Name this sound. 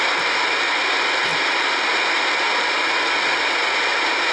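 radio receiver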